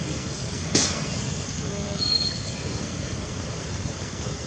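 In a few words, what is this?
ambience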